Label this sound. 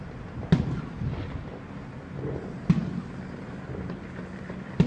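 fireworks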